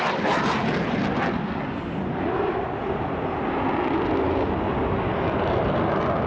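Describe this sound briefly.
Twin-engine jet noise from a formation of F/A-18 Hornets passing low overhead.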